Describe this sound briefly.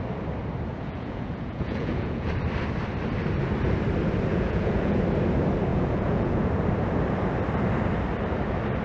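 Surf breaking on a sandy beach: a steady wash that swells and ebbs, with wind noise on the microphone underneath.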